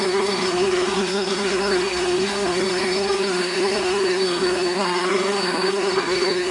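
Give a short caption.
CNC router spindle running steadily while its cutter mills slots into a plywood die board. It makes a continuous machine whine and hum with a band of cutting noise, and the lower hum dips briefly a couple of times.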